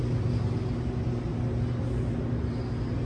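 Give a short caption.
Audi S4 B5's 2.7-litre twin-turbo V6 idling steadily, with an even low hum.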